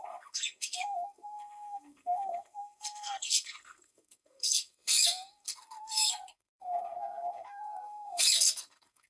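Aviary birds calling: budgerigars give sharp high chirps, two loud ones about four and a half seconds in and near the end, while a lower, wavering call comes and goes between them.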